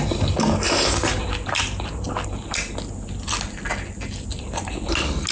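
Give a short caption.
Close-miked chewing and biting of curried meat eaten by hand, with many small mouth clicks and smacks.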